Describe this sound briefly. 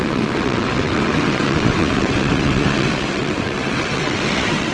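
Sea waves surging and washing against shore rocks, rising and falling in swells.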